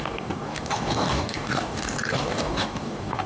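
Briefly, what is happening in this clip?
Close-miked eating sounds of spicy beef bone marrow: wet chewing and mouth clicks, broken by several loud sucking slurps as marrow is drawn from the bone.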